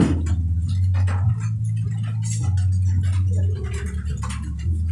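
Low steady hum that steps up and down in level about every second, with scattered light ticks and clicks over it.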